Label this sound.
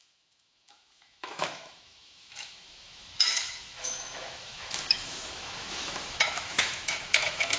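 impact driver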